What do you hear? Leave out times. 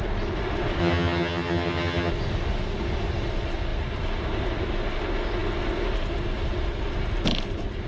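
Bicycle riding along a paved street, heard on a GoPro.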